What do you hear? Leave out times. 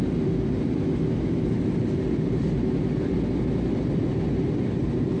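Steady cabin roar of an Airbus A320 in flight, engine and airflow noise heard from a window seat.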